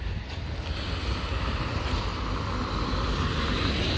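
Wind buffeting the phone's microphone outdoors: a steady, loud low rumble with an even hiss of street noise over it.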